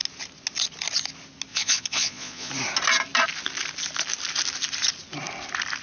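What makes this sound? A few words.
oyster picking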